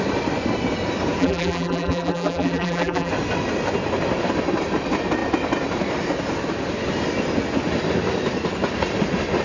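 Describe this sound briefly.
CSX freight train's covered hoppers and tank cars rolling steadily past, with wheels clicking rhythmically over the rail joints.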